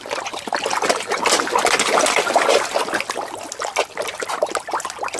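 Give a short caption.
Water bubbling and trickling with many small pops.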